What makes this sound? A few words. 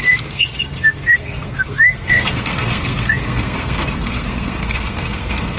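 whistling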